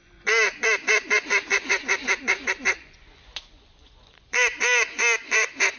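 A duck call blown as a mallard hen's greeting call: a long run of quacks, loud at first and tapering off, then a second shorter run near the end.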